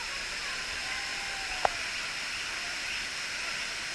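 Water rushing steadily down a wide, terraced waterfall, with a single sharp click a little under two seconds in.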